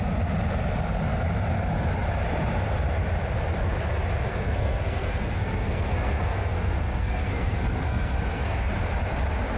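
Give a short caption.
Boeing 737-900 jet airliner's CFM56 turbofan engines running at high power on departure: a loud, steady roar with a heavy low rumble. In the later part faint whining tones fall in pitch as the aircraft passes.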